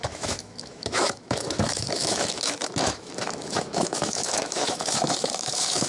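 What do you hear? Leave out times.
Plastic shrink wrap being torn off sealed trading-card boxes and crumpled by hand: a steady crinkling with many sharp crackles and snaps, along with the light knocks of cardboard boxes being handled.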